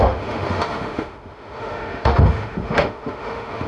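Wooden kitchen cabinet doors in a travel trailer being opened and shut: a few sharp knocks and clicks, two of them close together a little past the middle.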